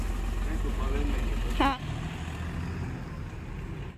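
A small hatchback's engine runs with a steady low hum for about two seconds, then grows quieter as the car pulls away and drives off. A brief word is spoken just before it moves off.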